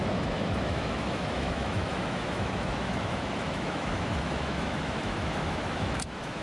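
Loud steady rushing noise, strongest and most uneven in the low end, with a single sharp click near the end; it cuts off abruptly.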